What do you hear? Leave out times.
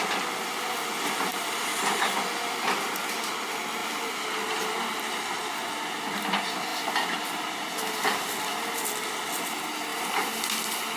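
Caterpillar 320 hydraulic excavator running steadily while digging into a brushy dirt bank, with irregular sharp knocks and cracks as the bucket works through soil and branches.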